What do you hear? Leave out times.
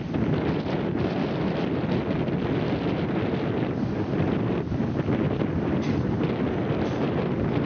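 Wind buffeting the microphone over the steady wash of small waves breaking on a sandy beach.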